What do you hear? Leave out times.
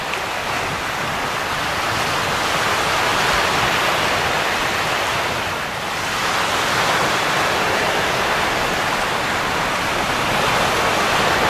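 Sea waves washing onto a shore.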